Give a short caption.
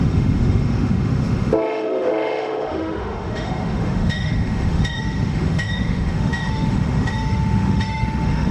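Freight cars of a passing train rumbling on the rails.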